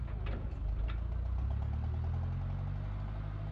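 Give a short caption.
Engine of an old rough-terrain forklift running steadily as it lifts and carries a pickup truck.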